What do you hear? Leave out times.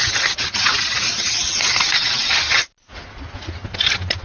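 Aerosol spray can hissing as a finish coat is sprayed onto a chainsaw-carved wooden bear, cut off abruptly several times.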